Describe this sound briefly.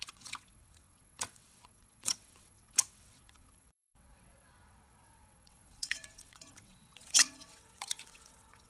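Clear slime being pressed, poked and stretched by hand, making irregular wet, sticky clicks and pops.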